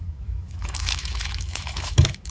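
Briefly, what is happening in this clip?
Green slime being poked and squeezed by hand, crackling and popping irregularly.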